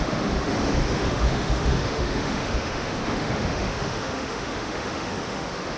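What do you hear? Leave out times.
Sea surf washing and breaking over rocky shore: a steady rush of water, with wind buffeting the microphone.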